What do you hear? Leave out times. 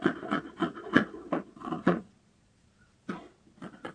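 Scissors snipping through folded fabric.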